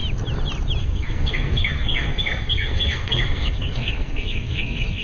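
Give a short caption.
A small flock of young chickens peeping continuously: many short, high notes, each falling in pitch, following one another rapidly throughout.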